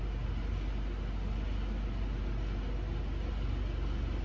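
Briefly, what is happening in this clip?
Steady low rumble of an idling truck engine, with a constant haze of noise over it.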